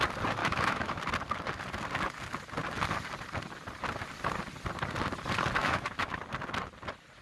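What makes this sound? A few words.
storm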